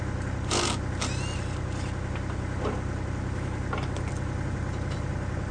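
A machine running with a steady low hum, with a short burst of noise about a second in, a brief rising whine just after it, and a few light knocks.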